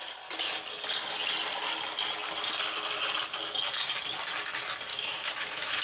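A pack of nine Micro Drifters toy cars rolling on their ball bearings down a plastic gravity race track, a dense, continuous clattering rattle of many small cars running and knocking against each other and the track walls.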